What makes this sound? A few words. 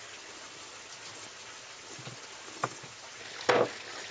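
frying food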